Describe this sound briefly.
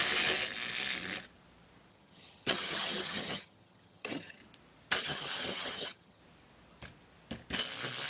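Two small plastic wind-up walking toys running together, their clockwork mechanisms giving a steady buzzing whir as they walk across a tabletop, after a few clicks as they are wound and set down.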